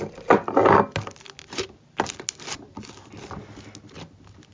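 Purple slime being pulled out of a glass mason jar and squished by hand: sharp sticky pops and clicks, loudest in the first second, then softer, sparser pops as the slime is poked and stretched.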